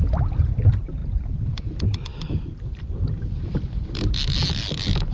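Wind buffeting the microphone and water moving around a kayak hull, with a few sharp clicks about one and a half seconds in and a short rush of hiss about four seconds in.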